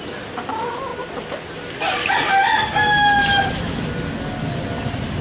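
A rooster crows once, a call of about a second and a half that climbs at the start and ends on a long held note. A brief call comes shortly before it, about half a second in.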